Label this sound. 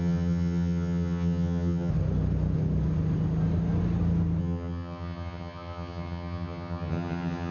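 car engine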